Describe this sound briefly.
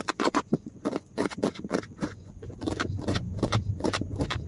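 Kitchen knife dicing a tomato on a plastic cutting board.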